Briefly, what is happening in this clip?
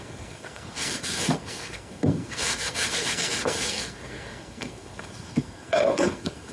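Wax applicator rubbed back and forth in quick strokes over a chalk-paste print on a painted wooden sign, in two runs of rubbing.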